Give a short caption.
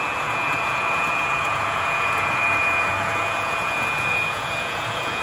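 Battery-powered HO-scale model train running on the track.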